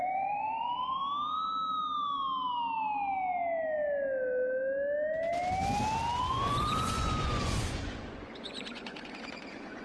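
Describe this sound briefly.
Police siren wailing slowly.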